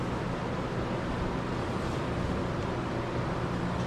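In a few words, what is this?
machine hum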